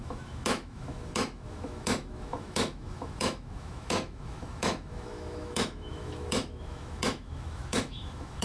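Light, even taps of a hammer on a steel nail set, punching small decorative dots into a carved wooden panel, about one and a half strikes a second.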